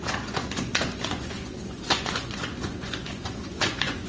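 A deck of tarot cards shuffled by hand: faint, irregular soft clicks as the cards slide and tap against each other.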